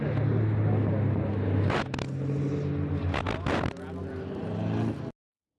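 Car engines and exhausts running as cars drive slowly past, each a steady low note that changes pitch as another car comes by, with several sharp cracks about two seconds in and again around three and a half seconds. The sound cuts off abruptly near the end.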